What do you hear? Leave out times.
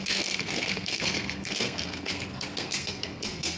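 A puppy's claws clicking and skittering on a hard tiled floor and a slat mat as it runs and plays, in quick runs of sharp taps with pauses between.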